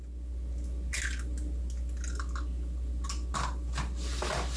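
A hen's egg's shell being pulled apart by hand over a bowl of raw ground beef and the egg dropping in, with a few light clicks and crackles of eggshell being handled.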